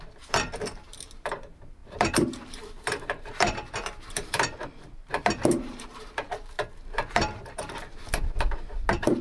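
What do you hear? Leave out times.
Hand tools clicking and clanking irregularly against metal fittings as the refrigerant line couplings are tightened.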